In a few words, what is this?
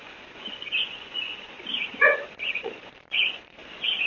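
chirping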